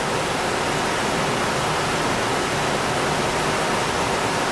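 Steady, even hiss with no speech: the room tone and recording noise of a lecture hall.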